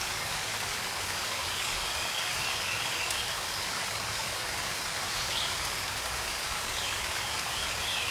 Soundscapes > Nature
Field recording of a small stream on a woodland trail. Used a Sony PCM A10.